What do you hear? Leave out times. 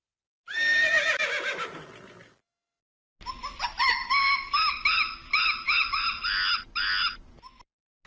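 A run of separate animal calls edited one after another, with silent gaps between.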